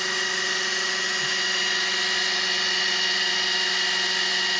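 An electric drill spins a drill pump that forces oil into an LS engine's oil passages, priming the engine before its first start. The motor runs at a steady whine, then cuts off abruptly about four and a half seconds in.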